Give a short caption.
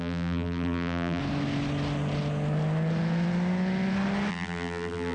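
Yamaha MT-09's three-cylinder engine running through an M4 aftermarket exhaust while riding. The note rises and falls with throttle and gear changes.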